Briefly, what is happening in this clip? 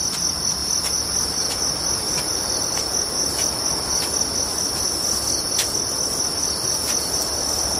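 Crickets chirring in a steady, continuous high-pitched trill, over a low background rumble.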